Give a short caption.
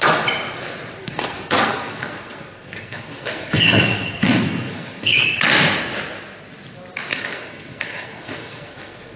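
A squash rally.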